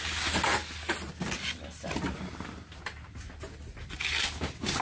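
Cardboard boxes being handled and shifted: rustling and a few sharp knocks, the loudest about half a second in.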